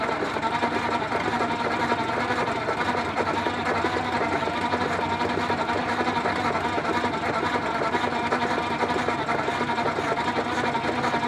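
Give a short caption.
Steady, fast mechanical clatter of a belt-start rig: a Farmall tractor running and driving, by V-belt and pulleys, the flywheel of a 1.5 hp Sattley hit-and-miss engine. The Sattley is being spun over because it will not stay running on its own.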